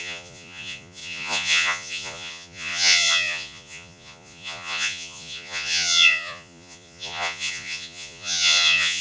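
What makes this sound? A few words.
kitten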